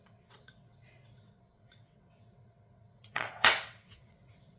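Diced red onion tipped into a large ceramic bowl of chopped salad with faint light patters, then a short, loud scrape and clatter of crockery about three and a half seconds in as the wooden spoon starts stirring and the emptied small bowl is set down.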